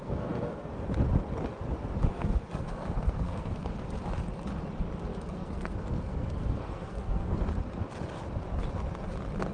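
Wind buffeting the microphone: an uneven low rumble with a faint hiss above it.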